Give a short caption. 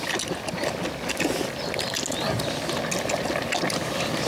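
Eating sounds of pork back-bone stew: chewing and sucking meat off pork bones, mixed with many small clicks of spoons and chopsticks against steel bowls.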